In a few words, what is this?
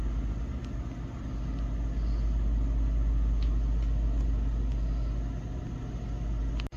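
rumble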